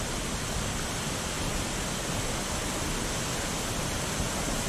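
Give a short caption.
Steady rush of small waterfalls pouring over a mossy rock ledge and splashing into a river pool, an even hiss with no breaks.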